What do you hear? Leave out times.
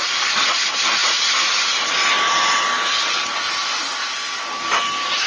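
McKee's 37 Mini Car Dryer, a hose-fed blower, running and blasting air to blow water out of an engine bay.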